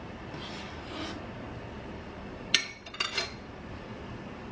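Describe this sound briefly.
Sharp metal clinks against a stainless-steel stockpot as noodles are stirred into the broth.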